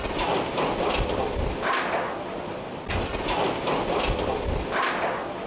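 Hurricane-force wind driving heavy rain, a dense rushing noise that surges in gusts every second or two.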